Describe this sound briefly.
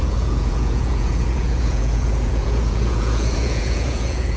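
1977 Chevrolet Corvette's small-block V8 running steadily just after a flooded cold start.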